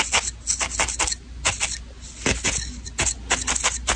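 Barbed felting needle jabbing into loose wool, a soft crisp crunch with each stab, about three or four a second at an uneven pace.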